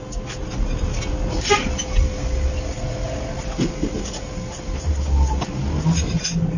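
Metal-workshop background noise: scattered light clicks and taps over a steady hum, with low rumbling and a brief low tone near the end.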